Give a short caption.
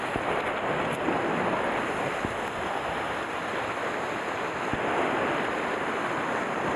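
Sea waves washing against a rocky shore: a steady rush of surf, with some wind on the microphone. Two short sharp clicks sound late on.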